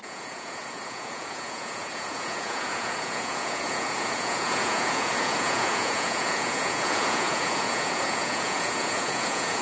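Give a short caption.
Steady street ambience: a continuous rushing hiss of city air and distant traffic with no distinct events.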